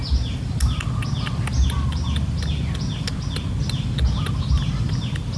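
Small birds chirping steadily in the background: many short falling chirps, several a second. A few low thumps and sharp clicks are mixed in.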